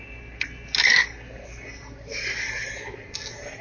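Handling noise from an iPhone 7 Plus in a rugged OtterBox case: a sharp clack about a second in as it knocks against the desk, then a short rubbing scrape as it slides across the surface, with a light click after it.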